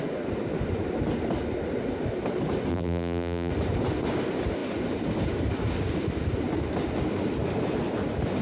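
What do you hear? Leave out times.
JR Hokkaido Lilac limited express electric train running at speed, heard from inside a passenger car: a steady low rumble of wheels on rail with frequent irregular clicks and knocks from the track.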